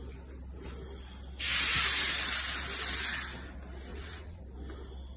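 A long, forceful breath let out with a hiss, starting suddenly about one and a half seconds in and trailing off over about two seconds.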